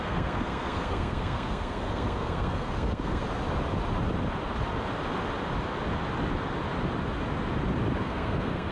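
Wind buffeting the microphone over the steady wash of surf breaking on the shore.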